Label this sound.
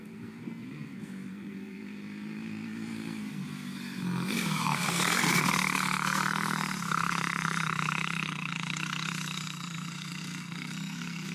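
ATV engine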